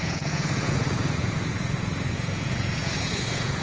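Motorcycle engine running steadily while riding through shallow flood water, with a steady hiss over it.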